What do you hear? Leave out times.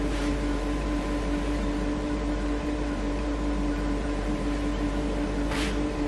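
A steady electrical hum of several fixed tones that does not change.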